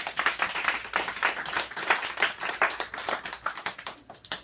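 Applause from a class of children: many hands clapping in a dense patter, thinning out and stopping suddenly near the end.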